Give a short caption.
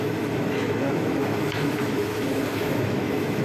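Steady classroom room noise.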